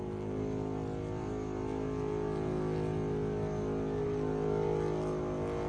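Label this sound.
truck engine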